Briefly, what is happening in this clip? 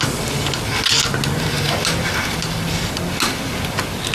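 Screwdriver blade clicking and scraping against the slots of a wheel-bearing spanner nut as the nut is wound into a forklift's front hub. The clicks are sharp and irregular, about a dozen in all.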